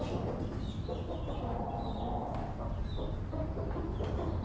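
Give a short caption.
Domestic hen clucking while her chicks peep, the peeps coming as repeated short, high, falling cheeps over the lower clucks.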